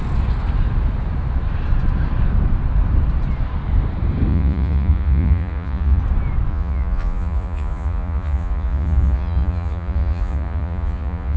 DaJia Riverside Park, Taipei City - walking in the Park
walking in the Park, Pedestrian, Traffic Sound, A lot of people riding bicycles through, Fountain
Binaural recordings, ( Proposal to turn up the volume )
Zoom H4n+ Soundman OKM II
Taipei City, Taiwan, 16 February 2014